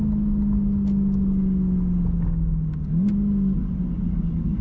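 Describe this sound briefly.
Corvette C8's mid-engine V8 under way.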